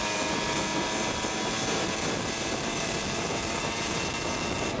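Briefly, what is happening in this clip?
Small two-stroke engine of a vintage moped running under way, mixed with a rushing noise.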